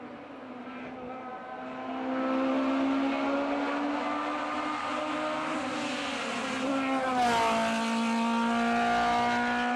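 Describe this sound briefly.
Fiat X1/9 Dallara 1600 race car's four-cylinder engine at high revs under hard acceleration. The note climbs, drops sharply at each upshift and climbs again, over several separate passes.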